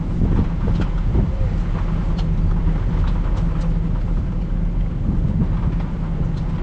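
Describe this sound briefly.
Wind rumbling on the microphone over a steady low hum from a vehicle engine, with a few faint ticks.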